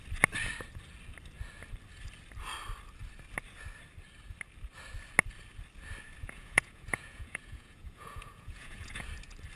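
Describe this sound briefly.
Mountain bike riding fast down a dirt trail: chain and frame rattling and clicking over the bumps, over a low rumble, with a few short squeaks. The rider's heartbeat thumps faintly underneath.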